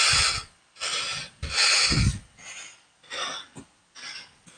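A man's faint breaths into a close microphone, several short puffs of breath in a row, with a light click a little before the end.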